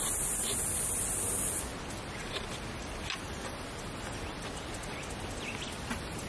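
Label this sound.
insect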